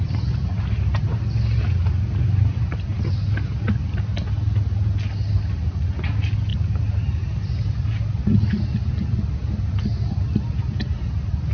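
Macaques eating watermelon: faint, irregular clicks and bites of chewing and handling the fruit, over a steady low rumble. A short high chirp repeats in the background every second or two.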